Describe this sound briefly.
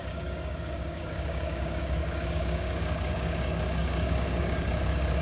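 Heavy diesel engines of a Komatsu D51P crawler bulldozer and a dump truck running steadily.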